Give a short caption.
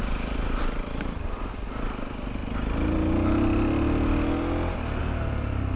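Sinnis Terrain 125 motorcycle's single-cylinder 125 cc engine pulling as the bike is ridden off-road.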